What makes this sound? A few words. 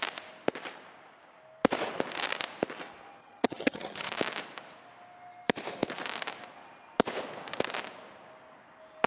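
fireworks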